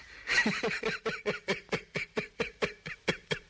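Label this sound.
laughter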